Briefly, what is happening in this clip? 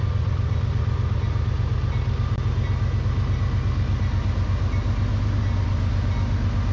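CSX freight train's diesel locomotives passing close by: a loud, steady rumble of the engines and wheels on the rails, with a fine rhythmic pulse.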